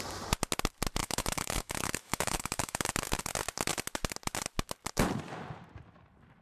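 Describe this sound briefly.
Funke Mixed Flowers P1 report cracker going off.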